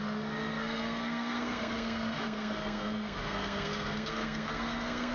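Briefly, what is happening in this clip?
Ford Cortina race car's engine heard from inside the car, running hard through the gears. The revs fall and climb several times.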